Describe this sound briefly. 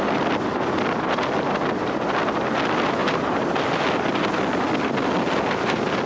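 Steady wind rushing over the microphone of a moving scooter at road speed, with tyre and road noise beneath it.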